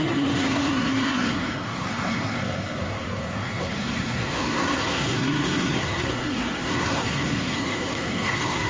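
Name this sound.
RC airboat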